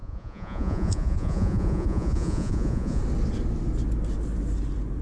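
Van running, heard from inside its bare, stripped-out rear cabin: a steady low engine and road rumble with a few light clicks and rattles.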